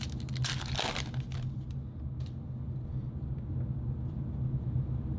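Trading-card pack wrapper being torn open, with crinkling for about the first second and a half. A steady low hum runs underneath.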